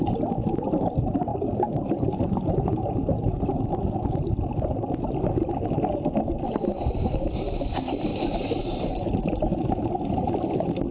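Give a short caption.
Muffled underwater noise picked up through a diving camera's housing: a steady low rumble.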